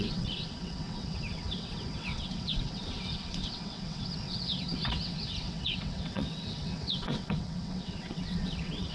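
Birds chirping in many short, quick notes, over a faint steady high hum. A few sharp clicks come in the second half.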